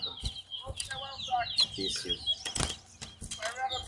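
Caged twa-twa finches singing in rapid, warbling phrases, with a couple of sharp taps and voices murmuring underneath.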